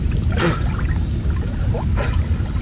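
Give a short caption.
Water sloshing and splashing around a person wading through a river.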